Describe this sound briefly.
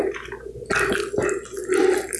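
Close-up eating of a fried chicken wing: chewing and biting, with many short wet clicks and smacks throughout.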